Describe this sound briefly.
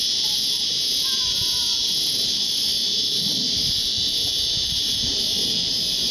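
Chorus of cicadas.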